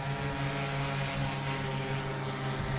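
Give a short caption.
Multirotor agricultural spraying drone flying low, its propellers giving a loud, steady hum.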